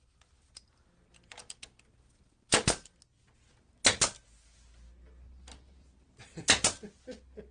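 Pneumatic brad nailer firing brads into a redwood edge strip: three pairs of sharp snaps about a second or two apart, with a few lighter clicks between.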